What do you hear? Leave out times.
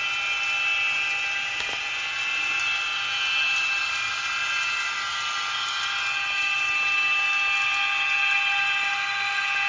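Sound decoder of an Atlas N scale NJ Transit ALP-45DP model locomotive playing its electric-mode running sound through its small speaker.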